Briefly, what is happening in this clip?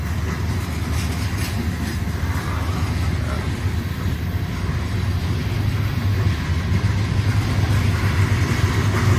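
Freight cars of a mixed manifest train (covered hoppers, boxcars and tank cars) rolling past close by.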